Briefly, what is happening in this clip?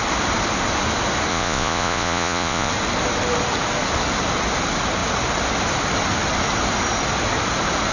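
Steady rain falling on tree leaves, an even, unbroken hiss.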